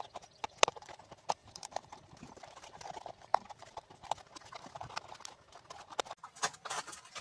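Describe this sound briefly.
Irregular small clicks, knocks and scraping of a hand tool working a part loose from a woofer speaker as it is pried off, with a few sharper knocks.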